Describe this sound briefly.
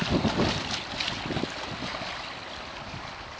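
Wind buffeting the microphone over rough river water, with low gusting rumbles.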